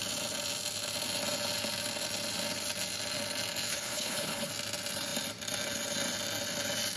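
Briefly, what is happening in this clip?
MIG welding arc crackling and hissing steadily as a weld is run on a steel ring.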